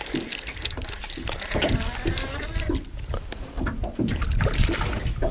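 Light splashing and trickling water with irregular small clicks and knocks, as a hooked small crucian carp is played and reeled in on a fishing rod.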